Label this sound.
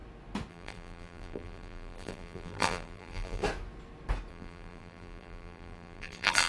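cocktail shaker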